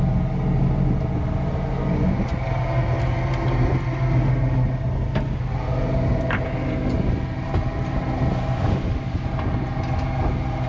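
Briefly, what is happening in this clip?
Fishing boat's engine running steadily under way.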